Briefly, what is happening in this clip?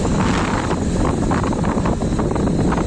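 Wind rushing over a phone's microphone on a moving Bajaj Pulsar motorcycle, with the bike's engine and road noise underneath.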